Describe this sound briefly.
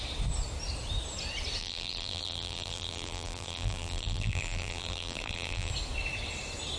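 Songbirds singing and calling together: repeated rapid trills and short chirps overlapping throughout, over a steady outdoor background, with a few low thumps.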